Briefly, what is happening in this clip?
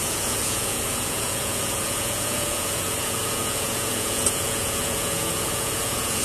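Steady whirring hum of an electric gold melting furnace running hot.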